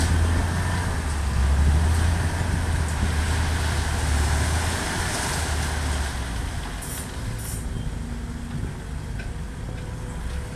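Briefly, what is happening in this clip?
Hino 500 dump truck's diesel engine running steadily with the bed raised as it tips its load.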